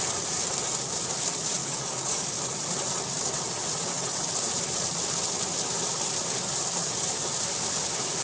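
Steady rushing noise heard from inside a moving car, even throughout with no distinct knocks or voices.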